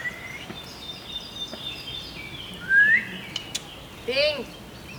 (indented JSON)
{
  "title": "Avenue Nekkersgat, Uccle, Belgique - cars are back",
  "date": "2020-04-15 18:32:00",
  "latitude": "50.79",
  "longitude": "4.33",
  "altitude": "63",
  "timezone": "Europe/Brussels"
}